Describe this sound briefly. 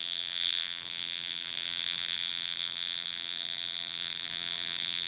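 Fighter jet engines whining at taxi power: an F-16's Pratt & Whitney F100 turbofan with a steady high whine.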